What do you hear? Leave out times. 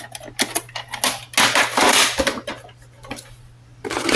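VHS cassette and plastic clamshell case being handled.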